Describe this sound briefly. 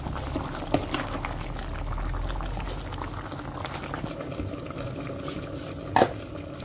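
Pot of brown stew chicken simmering: faint, steady bubbling and crackling.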